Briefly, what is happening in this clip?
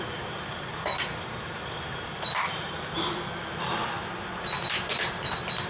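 Computer mouse clicking a handful of times over faint room tone.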